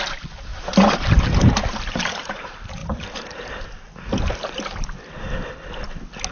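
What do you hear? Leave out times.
A plastic bucket scooped into the river, with water splashing and sloshing in irregular bursts, and footsteps through dry grass.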